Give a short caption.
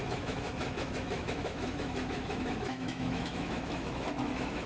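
Single-cylinder diesel engine running steadily with fast, even firing pulses, driving a small stone jaw crusher through a V-belt and pulley while brick is crushed between the jaws.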